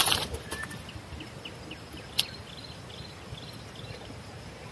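A brief crunch of footsteps on dry leaf litter at the start, then near silence with faint, short high chirps and one sharp click about two and a half seconds in.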